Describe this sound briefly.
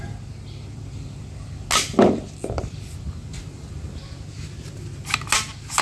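Plastic toy gun worked by hand.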